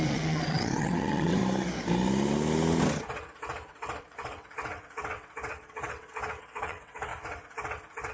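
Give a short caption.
Vehicle engine sounds laid over toy play, in three parts: first a run of rising and falling pitch sweeps like revving.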